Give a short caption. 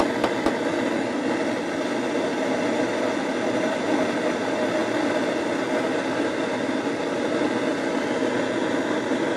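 A propane torch burning with a steady rush while a nail is heated in its flame.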